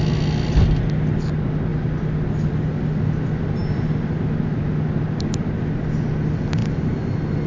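Steady running noise of a Tokyo subway train or its underground station: a constant low hum under a even rumble, with a few brief clicks.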